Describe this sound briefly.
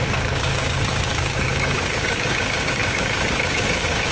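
2.2-litre diesel engine idling with a steady, rapid knock, heard up close in the engine bay.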